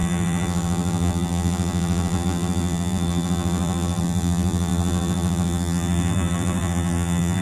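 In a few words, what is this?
washing machine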